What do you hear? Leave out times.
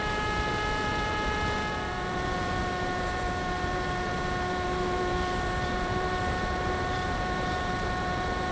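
Turnigy D2826/10 1400 kV brushless motor spinning a 7x4 APC propeller on a Tek Sumo flying wing, heard from the onboard camera: a steady whine over rushing wind.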